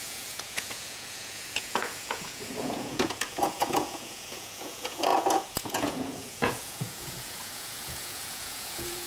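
Chopped vegetables sautéing in oil in a frying pan, a faint steady sizzle. Over it come a run of light clicks and clatters from kitchen utensils being handled, loudest about five seconds in.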